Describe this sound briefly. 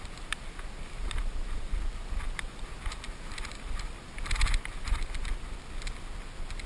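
Mountain bike riding fast down a dirt forest trail: a steady low rumble of tyres and wind on the microphone.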